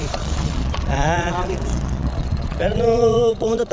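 Wind buffeting the microphone of a camera riding along on a moving road bike, a dense low rumble. A voice sings a bending phrase about a second in, then a loud drawn-out note near the end.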